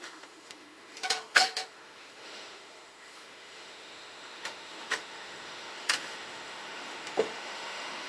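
Scattered sharp clicks and knocks of hand tools and aluminium frame profiles being handled and fitted together on a bench, the loudest a quick cluster about one and a half seconds in, then single taps every second or so. A steady background noise grows louder through the second half.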